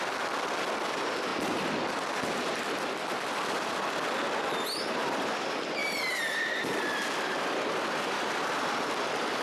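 Dense, continuous crackle of firecrackers and fireworks going off all around. About halfway through there is a short rising whistle, then a falling whistle from a whistling firework, and a loud bang near the end.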